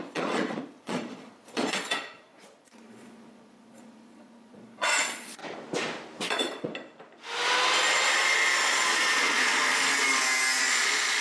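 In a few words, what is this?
angle grinder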